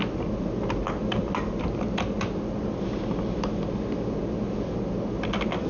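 Computer keyboard typing: a slow, irregular run of single keystrokes, about nine in all, with a few quick taps together near the end, against near silence.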